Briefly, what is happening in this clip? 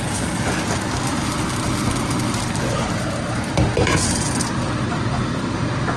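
Bánh xèo batter ladled into a hot oiled frying pan, sizzling.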